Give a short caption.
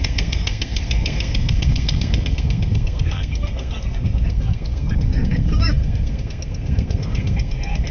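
Open-air ambience at a cricket ground.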